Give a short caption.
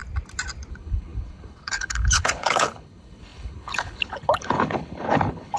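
Water splashing and sloshing in irregular bursts as a hand dips small die-cast toy cars into water and lifts them out dripping, with short quiet gaps between the bursts.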